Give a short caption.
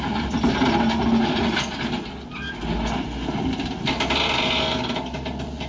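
Hyundai 210 crawler excavator's diesel engine running steadily, with repeated knocks and clatter of earth and stones as the bucket digs into the bank and dumps its load into a tipper truck.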